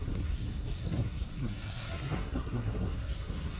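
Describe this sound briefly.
Large jet airliner's engines running at takeoff thrust, a loud, steady noise heaviest in the low end, with the jet blast gusting over the microphone.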